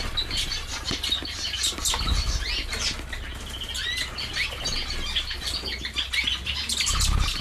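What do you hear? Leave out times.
Many small aviary finches chirping and twittering together, with fluttering wingbeats and sharp clicks among them and a few low rumbles.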